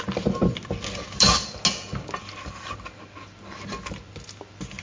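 Silicone spatula scraping and folding thick muffin batter in a stainless steel mixing bowl: soft scrapes and small clicks, with two sharper knocks against the bowl about a second and a half and two seconds in.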